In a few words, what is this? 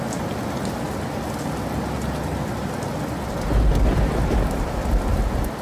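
thunderstorm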